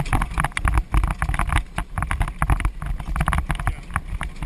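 A German riding pony's hooves striking the ground in a quick run of hoofbeats, over the rumble and rattle of the carriage it is pulling. Wind buffets the microphone.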